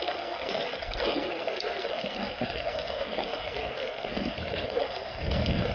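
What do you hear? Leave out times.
Shallow creek water running and gurgling over sticks and grass tufts at a beaver dam, a steady rushing trickle. A few dull low bumps come through.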